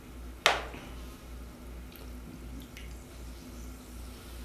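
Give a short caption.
A metal fork dunking a melon chunk in a glass of Sprite.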